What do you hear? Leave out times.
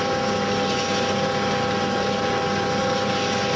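Steady whirring hum and hiss from a running machine, holding several tones, with a few faint clicks.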